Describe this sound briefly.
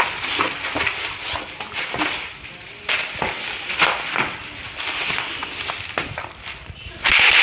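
A boxer dog attacking a sheet of bubble wrap on a tile floor.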